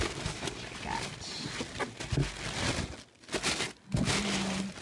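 White tissue paper rustling and crinkling as a hand pushes and folds it aside inside a cardboard gift box, with a brief lull about three seconds in.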